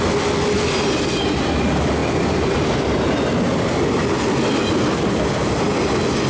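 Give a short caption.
Autorack freight cars of a CSX freight train rolling steadily past at close range: continuous wheel-on-rail rumble with occasional clicks of wheels over rail joints and a faint steady whine.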